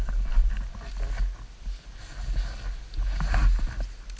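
Snowmobile heard through an onboard microphone: a low, uneven rumble with a few scattered light knocks. The drive belt is judged way too tight.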